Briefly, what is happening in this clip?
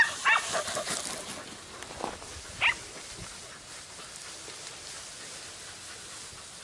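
Podenco Andaluz hounds yelping.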